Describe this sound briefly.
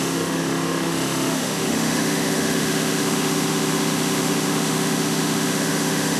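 MEP-002A 5 kW military diesel generator running steadily under an electric load, without bogging down.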